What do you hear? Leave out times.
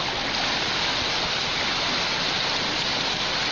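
Fast floodwater rushing and churning past in a strong current, a steady rushing hiss.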